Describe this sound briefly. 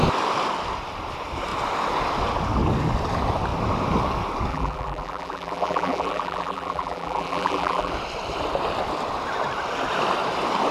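Small waves washing on a sandy shoreline.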